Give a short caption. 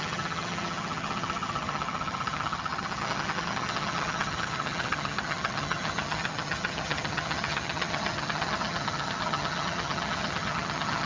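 Yanmar TF85 single-cylinder diesel engine of a Quick G1000 hand tractor running steadily as the tractor's cage wheels work a flooded rice paddy.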